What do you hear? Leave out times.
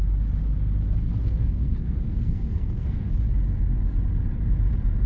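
Car driving slowly, heard from inside the cabin: a steady low rumble of engine and road noise.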